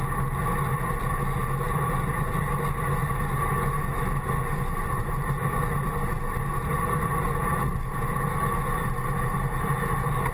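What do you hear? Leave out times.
Steady rush of wind and road noise on a handlebar-mounted action camera as a road bike rolls along a paved path, dulled and droning through the camera's housing.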